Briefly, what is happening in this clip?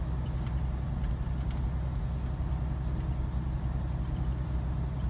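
Semi truck's diesel engine running steadily at highway speed, with a low drone and tyre and road noise heard from inside the cab.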